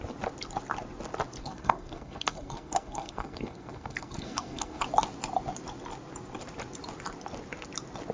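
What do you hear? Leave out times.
Biting into and chewing pan-fried hotteok dumplings: crisp crust crunching and wet mouth clicks, coming in quick irregular runs.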